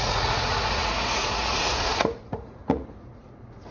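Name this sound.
wire wheel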